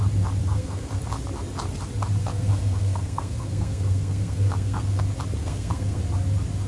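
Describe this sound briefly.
Rabbit chewing raw carrot close to the microphone.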